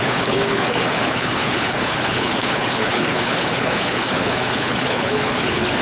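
Light, scratchy rubbing as hands work a painted 3D-printed plastic chassis part, over a steady hiss with faint rapid ticking, about five ticks a second.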